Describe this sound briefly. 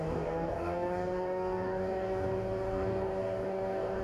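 Rotax 582 two-stroke twin driving the pusher propeller of a microlight trike at high power for takeoff and a steep climb.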